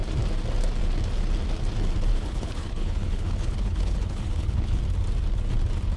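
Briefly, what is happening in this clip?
Heavy rain falling on a car's roof and windshield, heard from inside the cabin as a steady hiss with fine pattering, over a low road and engine rumble from the moving car.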